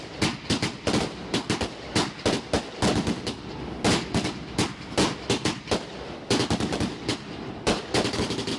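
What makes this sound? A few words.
fireworks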